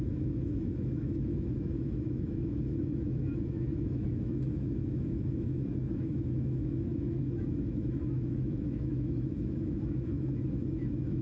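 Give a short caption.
Steady low rumble of a Boeing 737-800 airliner cabin, from its CFM56-7B engines and rushing air, with an even hum underneath and no change in pitch or level.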